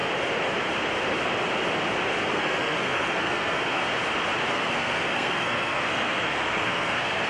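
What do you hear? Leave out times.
Steady hiss of an open radio communications channel carrying no voice, with a faint hum under it.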